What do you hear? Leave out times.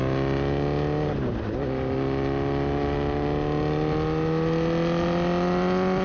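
Motorcycle engine running at cruising speed under wind noise.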